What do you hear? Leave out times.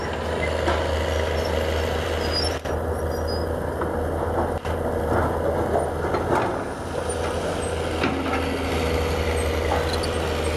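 Diesel engines of a Hyundai crawler excavator and a small dump truck running steadily, with scattered knocks and clatter from the bucket and soil.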